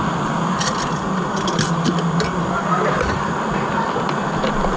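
Small metal clicks and clinks, a few separate ones spread over several seconds, as a cooking pot is set on a canister camp stove and gear beside it is handled, over a steady soft hiss.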